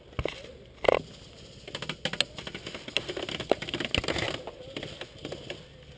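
Irregular close-up clicks, knocks and scraping, the loudest knock about half a second in, as the head-mounted camera rubs and bumps against a weathered wooden cable spool.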